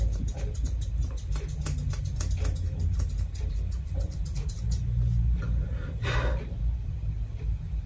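Grooming shears snipping quietly and quickly through a Persian cat's facial fur as the face is rounded off: a rapid run of small clicks for about five seconds, then a brief soft hiss about six seconds in.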